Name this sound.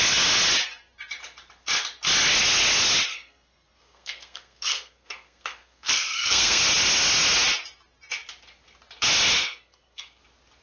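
impact wrench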